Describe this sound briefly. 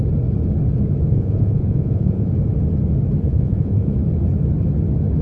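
Loud, steady low roar and rumble inside the cabin of a Boeing 777-200 beside its failed right engine, whose front cowling has torn away and which is on fire after an uncontained failure.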